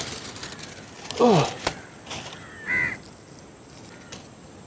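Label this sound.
crow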